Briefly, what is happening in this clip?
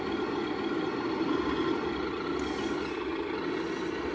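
Sound module of a 1/12-scale RC Volvo FH16 truck playing a steady diesel truck engine idle through its speaker.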